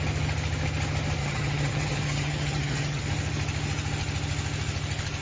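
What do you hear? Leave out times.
Large band sawmill running steadily with a constant low hum, its vertical band blade ripping lengthwise through a wooden slab.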